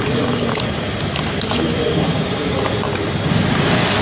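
A few sharp light clicks and taps of a cardboard phone box and its coiled charging cable being handled and packed back in, over a steady low background.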